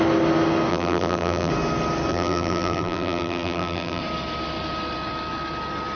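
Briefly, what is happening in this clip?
Ambient drone soundscape.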